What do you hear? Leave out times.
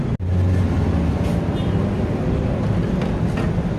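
Steady traffic noise from a busy road alongside an open-front eatery, with a few light clatters.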